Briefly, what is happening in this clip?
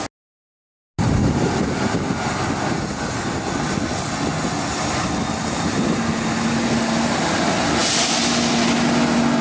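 Cross Country Class 170 Turbostar diesel multiple unit running in alongside the platform, its underfloor diesel engines humming steadily as the noise builds.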